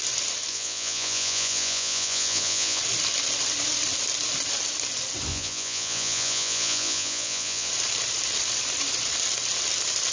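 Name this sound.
frying vegetables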